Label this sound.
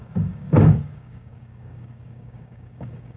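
knock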